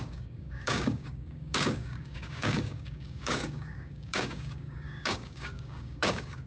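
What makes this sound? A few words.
shovel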